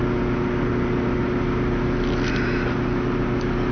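Steady low background hum with a held tone. About two and a half seconds in comes a brief faint rustle of glossy trading cards being slid through the hands, then a tiny click.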